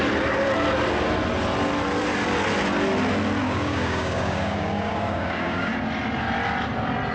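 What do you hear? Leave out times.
Hobby stock race car engines running hard around the track, their notes rising and falling as the cars accelerate and lift, with more than one car heard at once.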